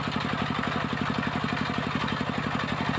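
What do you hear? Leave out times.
Large circular saw blade ripping waru (sea hibiscus) wood into rafters and battens on a sawmill table, running steadily over the low drone of its drive. The hiss of the cut brightens and eases back several times as the plank is fed through.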